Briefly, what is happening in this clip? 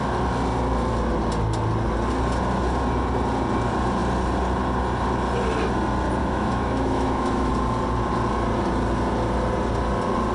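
Koehring 440 dragline's engine and machinery running steadily under load, heard loud from inside the cab, while the bucket is dragged through the pit and hoisted out; the engine note shifts a few times as the load changes.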